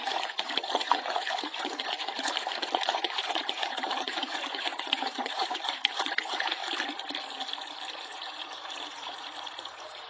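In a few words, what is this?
pouring water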